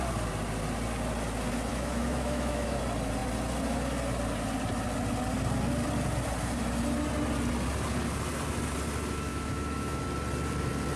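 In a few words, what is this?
tractor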